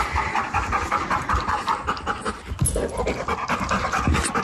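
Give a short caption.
Golden retriever panting rapidly and steadily, out of breath from ball play.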